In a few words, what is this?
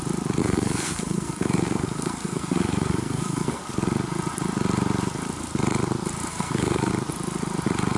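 cat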